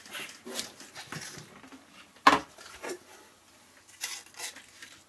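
Plastic pickling tub being opened: the lid is lifted off and set down with rustling and clatter, and one sharp plastic knock about two and a half seconds in is the loudest sound. Lighter knocks follow a little after four seconds as the plastic pickling weights inside are handled.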